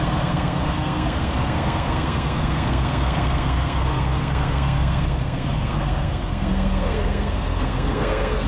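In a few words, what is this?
truck engine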